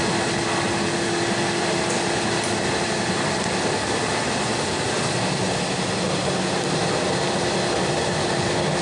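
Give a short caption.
Nishitetsu 2000 series electric train running, heard from inside the passenger car: a steady rumble of wheels and running gear with a steady hum over it.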